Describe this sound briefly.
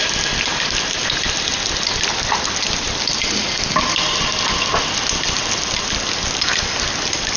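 Cave ambience: water dripping, many small scattered drips with now and then a drop that rings briefly with a clear plink, over a faint steady hiss.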